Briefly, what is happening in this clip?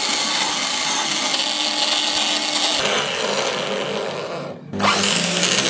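Corded electric drill used as a makeshift wood lathe, spinning a wooden toy wheel while a hand chisel cuts into it: a loud, steady whir with the rough scraping of the tool on the wood.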